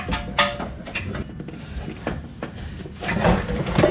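Clicks and clunks of a car's gear shift selector being handled and fitted, plastic and metal parts knocking together as it is moved.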